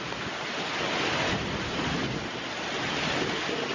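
Steady rush of water along a log flume ride's channel around the moving log boat, with wind buffeting the microphone.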